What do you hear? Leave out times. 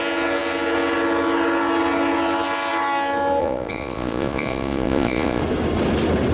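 Freight locomotive's air horn, several tones at once, sounding the grade-crossing signal.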